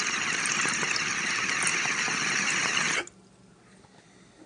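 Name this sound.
bong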